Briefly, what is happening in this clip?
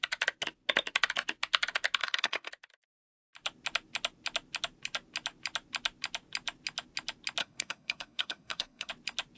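Fast, continuous typing on a mechanical keyboard with Kailh BOX Summer clicky switches under SA-profile ABS keycaps, on an FR4 plate in an aluminum case: dense, crisp clicky keystrokes.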